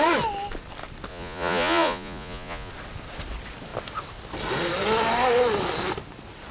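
Zip on a canvas awning side wall being pulled along in three strokes, each a rasp that rises and falls in pitch; the last stroke is the longest.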